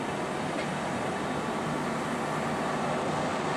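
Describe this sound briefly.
Passenger express of air-conditioned LHB coaches rolling past at speed.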